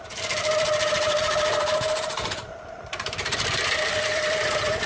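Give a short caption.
Wood lathe turning a large wooden blank while a hand-held turning tool cuts into it: a continuous shaving hiss over a steady pitched whine.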